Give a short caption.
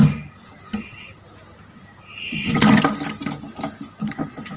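Water splashing in a shallow turtle tank as a pet turtle is pushed off its rock.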